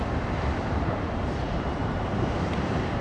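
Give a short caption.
Steady low rumble of harbour tugboats' diesel engines working against a tanker's hull, mixed with wind buffeting the microphone and water.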